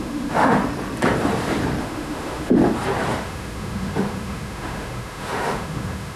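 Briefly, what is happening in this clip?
A karateka's uniform and feet moving through kata techniques: several short swishes and rustles.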